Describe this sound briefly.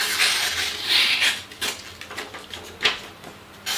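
Victorinox Swiss Army knife blade slicing through a held sheet of paper in four rasping strokes. It is a paper test of the factory edge, which cuts like a scalpel though the cut feels somewhat coarse.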